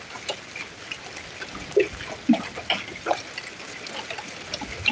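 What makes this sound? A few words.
raindrops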